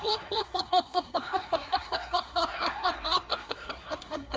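A person laughing hard in a long unbroken run of rapid "ha-ha-ha" pulses, about five a second.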